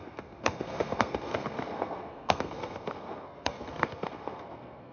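A 200-gram consumer fireworks cake, World Class Neon Nightmare (36 shots), firing. About six loud bangs come at irregular intervals, roughly one a second, with fainter pops and crackle in between.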